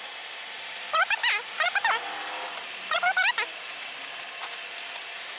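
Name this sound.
chirps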